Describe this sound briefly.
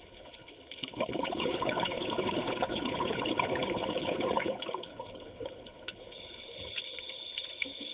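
Scuba diver breathing through a regulator underwater.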